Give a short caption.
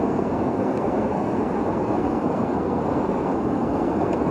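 Steady rushing noise of flowing river water, even and unbroken.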